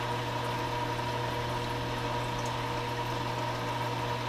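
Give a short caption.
Saltwater aquarium sump running: the pump's steady low hum under the continuous rush and trickle of water through the sump, with a thin steady whine above it.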